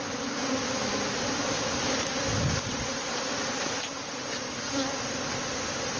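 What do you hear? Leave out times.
Thousands of honey bees flying around an opened colony, a dense continuous buzzing.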